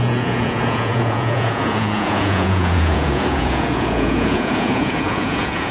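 Four-engine C-130T Hercules turboprop making a low pass, its engines and propellers droning loudly; the pitch drops about two and a half seconds in as the aircraft goes by.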